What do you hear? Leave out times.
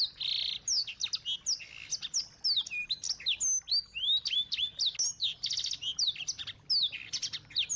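A small songbird singing loud, rapid strings of sharp chirps and trills, in three long runs broken by two pauses.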